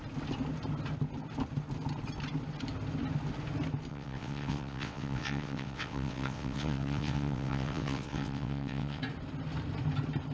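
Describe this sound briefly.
New Holland TN70 tractor's diesel engine running steadily under load as it pulls a disc harrow through weeds and corn stubble, with the clatter and rattle of the disc gangs and frame.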